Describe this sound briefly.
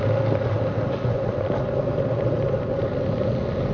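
Steady rush of wind and rolling noise from a road bike being ridden on tarmac, with a constant hum underneath.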